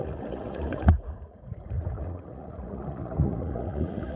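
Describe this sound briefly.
Scuba regulator exhaust heard underwater.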